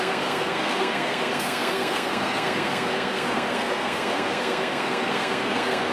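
Flexo folder gluer running in production: a loud, steady clatter of corrugated box blanks being carried and folded along the machine, over a steady hum.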